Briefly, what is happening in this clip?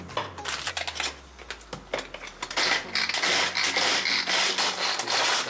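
Clicks and rustling.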